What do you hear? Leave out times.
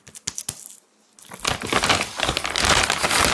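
Thin clear plastic sheet crinkling and rustling as it is handled over the meat, in two long stretches.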